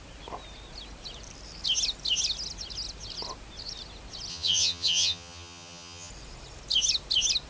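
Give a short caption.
Male Spanish sparrow singing.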